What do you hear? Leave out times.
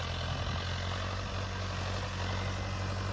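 Mahindra Arjun Novo 605 DI MS tractor's four-cylinder diesel engine running steadily while pulling a bakhar harrow through dry soil, not straining.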